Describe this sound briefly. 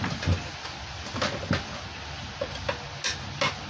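Irregular knocks, clicks and clatter of sheet-metal solar charge controller cases being picked up, turned over and set down on a wooden bench among cables.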